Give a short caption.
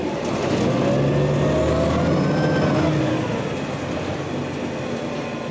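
Cummins ISM diesel engine and Voith D864.3E automatic transmission of a 2006 New Flyer D40LFR transit bus running under way, heard from inside the passenger cabin. Its whining tones rise and fall as the bus pulls and eases off.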